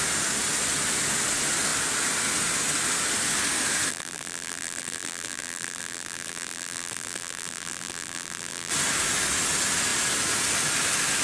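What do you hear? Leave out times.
Vintage Märklin H0 model trains running on stamped-metal M-track: a steady rolling hiss of metal wheels and pickup shoes on the track, with a higher whine that swells a few times.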